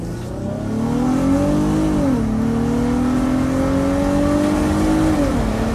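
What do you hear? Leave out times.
Car engine heard from inside the cabin, climbing in pitch as the car accelerates.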